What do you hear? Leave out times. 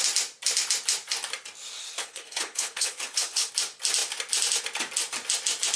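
Smith-Corona Electra 120 electric typewriter typed on at a fast, steady pace: rapid key and typebar strikes over its steady motor hum, with brief pauses.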